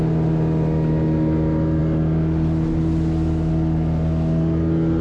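Mini speedboat's engine running steadily at cruising speed, a constant drone that holds its pitch, with water rushing along the hull.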